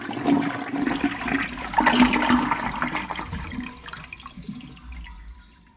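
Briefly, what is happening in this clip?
Toilet flushing.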